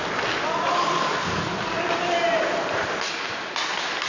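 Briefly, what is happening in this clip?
Ice hockey being played in an echoing rink hall: a surge of noise.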